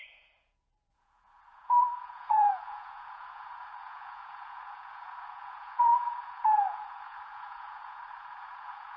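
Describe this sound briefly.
Tawny owl calling. First comes a run of short, sharp calls over a steady background hiss.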